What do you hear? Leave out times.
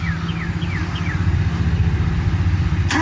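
A 1993 Mazda Miata's 1.6-litre four-cylinder engine idling steadily.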